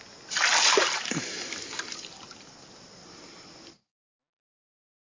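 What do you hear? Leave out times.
Dry grass and vine being handled and woven into a fish basket: rustling and crackling in several short clips split by brief silences, over a steady high-pitched whine.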